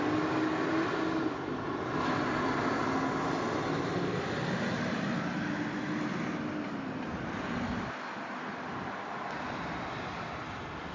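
A motor vehicle's engine running, a steady low hum with a faint held tone. Its low rumble cuts off abruptly about eight seconds in, leaving a softer hiss.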